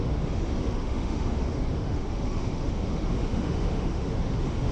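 Steady rush of wind on the microphone of a moving motorcycle, a Honda NX4 Falcon, with its single-cylinder engine and tyre noise blended underneath.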